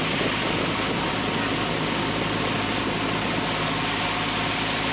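Fishing boat's engine running steadily, a constant low hum, over an even rush of water and wind.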